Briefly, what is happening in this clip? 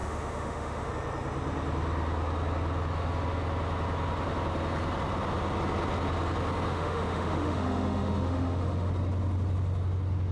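Diesel passenger train heard from aboard, with a steady low engine hum and running noise throughout.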